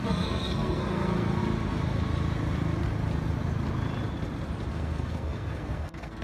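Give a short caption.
Road traffic noise.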